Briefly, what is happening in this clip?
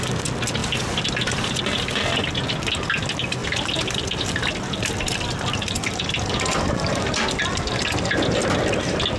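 Eggs deep-frying in hot oil in a wok, a steady sizzle full of fine crackles and pops.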